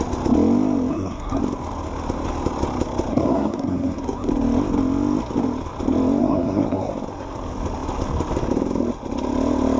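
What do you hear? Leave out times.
Off-road dirt bike engine revving up and down repeatedly as it is ridden over rough single-track, with occasional knocks from the bike.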